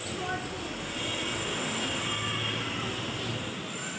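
A low engine drone from a passing vehicle, swelling about a second in and easing off near the end.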